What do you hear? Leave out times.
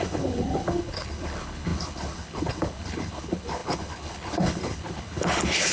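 Drawing on paper: the pen or pencil point scratches faintly.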